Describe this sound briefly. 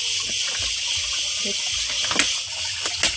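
Steady background hiss.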